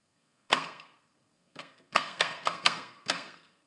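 Sharp knocks: a single one, then about a second later a quick, uneven run of about six more, each with a short ringing tail.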